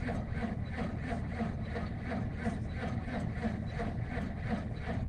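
Diesel engine of a logging machine being cranked over by its starter in the cold, turning with an even pulse of about three to four beats a second without catching: a hard winter cold start on a jump-started battery.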